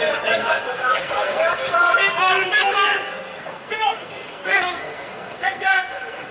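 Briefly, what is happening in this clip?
Football players shouting and calling to each other on the pitch, with a few sharp thuds of the ball being kicked.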